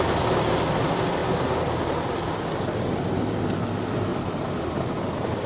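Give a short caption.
Heavy rain falling on a car's roof and windows, heard from inside the cabin as a dense steady patter.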